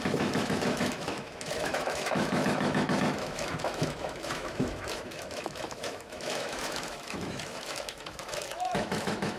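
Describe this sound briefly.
Paintball players' voices, muffled and partly shouted, with sharp pops of paintball markers firing, some in fast strings.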